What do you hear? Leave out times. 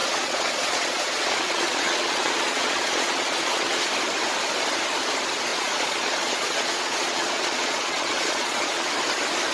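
Heavy rain falling steadily, splashing on a wooden deck and pavement.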